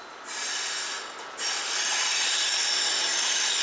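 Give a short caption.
High Speed Train's wheels squealing against the rails on a curve, in repeated high-pitched bursts.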